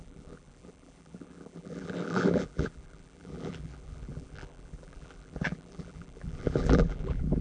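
Footsteps and clunks on loose, weathered wooden floorboards of a derelict railroad passenger car, irregular knocks and scuffs with the loudest cluster near the end.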